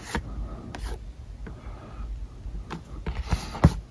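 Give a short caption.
Boxed collectible lightsaber display cases being handled: scattered light clicks, taps and scrapes of the box and its plastic tray.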